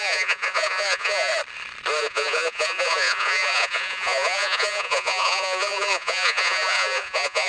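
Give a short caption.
Voice received over a CB radio's speaker, talking almost without pause; it sounds thin and narrow, with a steady hiss behind it.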